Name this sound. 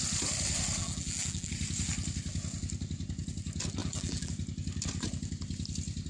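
engine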